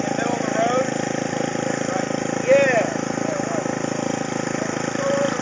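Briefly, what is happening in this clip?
Husqvarna DRT900E rear-tine rototiller's small gasoline engine running steadily. Its note shifts a couple of times but does not stop.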